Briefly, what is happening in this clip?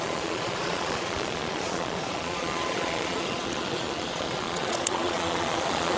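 Sea water rushing and washing over shoreline rocks, a steady, even rush of water with a few faint clicks.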